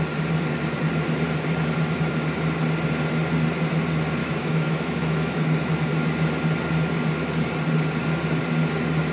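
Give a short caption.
Steady low drone of an ATR 42's twin turboprop engines and propellers, heard from inside the cockpit on the landing approach. A faint, thin, steady high tone sits over the drone.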